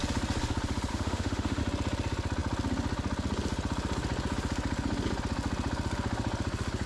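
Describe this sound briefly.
Single-cylinder four-stroke dirt bike engine, a Husqvarna FE450, running at low revs with a steady, even beat.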